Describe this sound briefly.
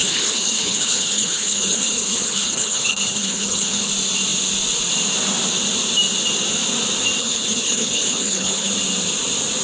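Insects around an open honeybee hive.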